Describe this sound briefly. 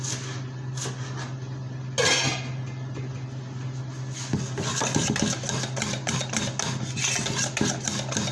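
Wire whisk beating thin flour-and-water batter in a stainless steel bowl: a fast, continuous run of metal clinks and scrapes against the bowl's side, over a steady low hum.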